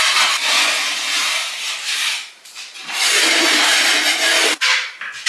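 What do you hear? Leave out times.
Metal taping knife scraping joint compound across plasterboard joints.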